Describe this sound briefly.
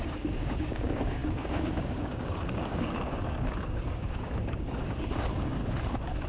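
Wind buffeting the microphone of a camera on a mountain bike riding fast down a dirt trail, with frequent knocks and rattles from the bike over bumps.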